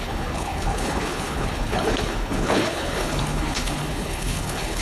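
Mackerel fillet grilling on a wire mesh over a charcoal yakiniku grill: steady sizzling with sharp crackles and pops from the coals scattered through.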